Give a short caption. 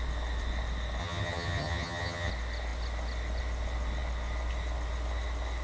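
Noisy old electric table fan running: a steady low hum with a thin whine above it, and three runs of fast, high ticking.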